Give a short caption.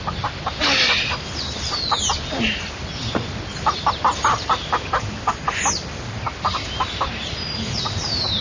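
Farmyard chickens.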